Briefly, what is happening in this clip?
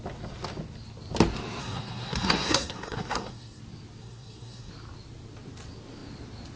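A padlock and metal hasp on a wooden door being handled: a few clicks, a knock.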